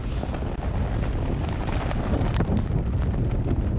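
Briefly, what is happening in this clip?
Strong gusting wind buffeting the microphone: a loud, continuous low rumble with frequent short crackles.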